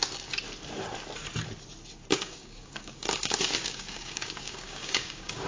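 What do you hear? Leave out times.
Dyed blocks of chalk being bitten and chewed up close: sharp, irregular crunches and cracks between stretches of gritty grinding. This chalk has been dyed and pasted, which makes it crunchier and dustier than plain chalk.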